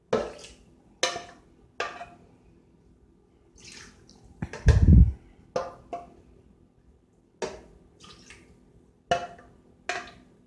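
A ladle scooping meat broth out of an aluminium pot and pouring it into a plastic blender jar: a string of knocks and clinks against the pot and jar, with splashes of liquid, and one heavier thump a little before halfway.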